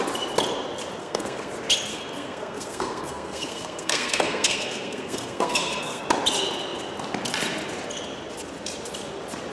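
A doubles tennis rally on an indoor hard court: rackets strike the ball and the ball bounces, in a string of sharp hits that ring in the large hall. Short high squeaks, typical of tennis shoes on the court, come between the hits.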